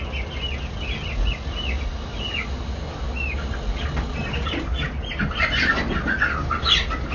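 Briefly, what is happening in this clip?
Chickens in a coop calling: a run of short, high peeps.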